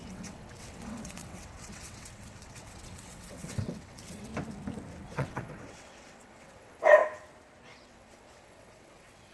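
Two puppies play-fighting: low puppy growls and scuffling for about six seconds, then one short, loud yip about seven seconds in.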